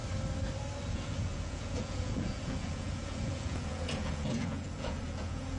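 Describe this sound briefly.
Diesel engines of a backhoe loader and an excavator running steadily, with several sharp knocks and clanks.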